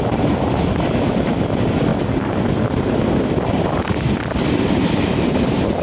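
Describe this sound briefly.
A train running past on the rails: a steady, loud rumble, with wind buffeting the microphone.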